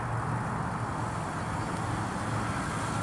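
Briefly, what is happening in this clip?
Jeep Wrangler TJ's engine running at low speed as it crawls over dirt mounds, getting louder as it approaches and drives close past.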